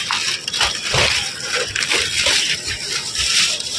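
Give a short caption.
Soft rustling and crinkling from things being handled right by the microphone.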